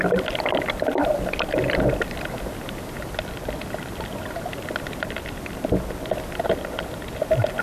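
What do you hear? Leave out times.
Muffled sound from a camera held underwater.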